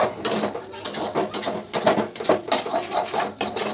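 Spatula scraping and tossing noodles against the inside of a metal kadai in quick scraping strokes, about three a second.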